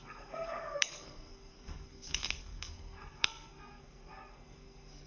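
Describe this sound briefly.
Dry-erase marker squeaking in short, quickly changing squeaks and tapping against a whiteboard while chromosome outlines are drawn and shaded, with a few sharp clicks. A steady low electrical hum sits underneath.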